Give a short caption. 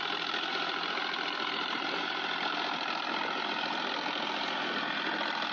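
John Deere tractor's diesel engine running steadily under heavy load as the tractor stands on its rear wheels, digging into sand with its front wheels in the air.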